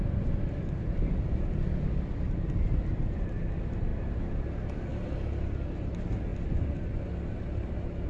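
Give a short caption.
Riding a motor scooter.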